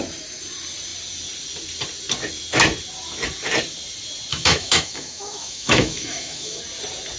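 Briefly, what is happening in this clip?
Scattered metal clicks and knocks of hand tools and parts being worked at a motorcycle's front sprocket.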